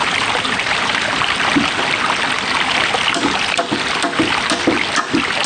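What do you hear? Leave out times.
Steady rushing background noise, like running water, with a few irregular sharp wooden knocks as the roof battens are handled.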